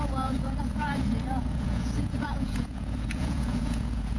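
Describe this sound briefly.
Off-road 4x4 heard from inside the cabin as it drives along a muddy track: a steady low engine and drivetrain rumble with no marked revving.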